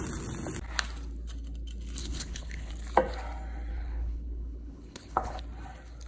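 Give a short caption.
Meat sizzling over a charcoal fire, a dense steady hiss with flare-up crackle.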